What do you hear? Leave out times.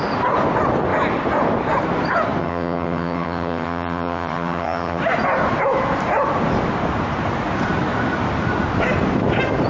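A Belgian Malinois-type dog barking and yipping in excited bursts, ending in a quick run of short high yips.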